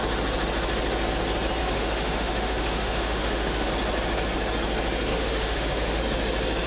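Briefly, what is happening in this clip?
Scania 143M truck's V8 engine and road noise heard from inside the cab while driving on the road: a steady drone with a low rumble.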